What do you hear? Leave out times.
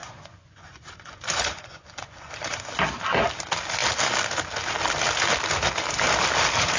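Small scissors snipping open a plastic poly mailer.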